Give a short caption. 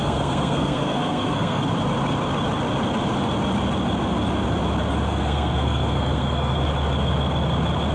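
Diesel switch engine running steadily.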